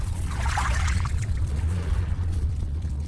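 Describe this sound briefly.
Small waves lapping onto a pebble beach on a calm sea.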